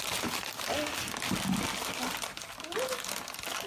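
Crinkly silver foil gift wrapping being pulled and crumpled by a small child's hands, a dense crackling that is heaviest in the first two seconds, with a dull bump about one and a half seconds in.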